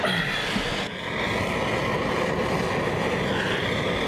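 Bernzomatic plumber's blowtorch, burning propane-butane gas, burning steadily with a loud hiss as it caramelises the sugar on a crème brûlée. There is a brief dip in level about a second in.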